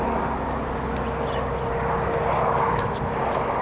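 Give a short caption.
A steady, engine-like drone with outdoor background noise and a few faint ticks.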